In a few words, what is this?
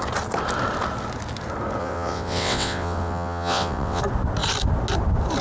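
scraping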